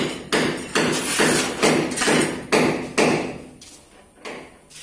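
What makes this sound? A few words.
hammer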